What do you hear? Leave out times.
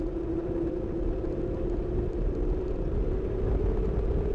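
Wind noise and road rumble on a camera riding a moving vehicle.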